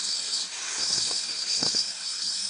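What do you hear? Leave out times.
Angle grinder with an abrasive disc grinding the cast-iron rear axle housing of a tractor, preparing the repair for stick welding: a steady, high grinding hiss over the motor's whine.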